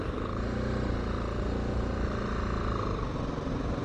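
Single-cylinder engine of a BMW G310GS motorcycle running at a steady low pace on a dirt trail; its note eases off about three seconds in.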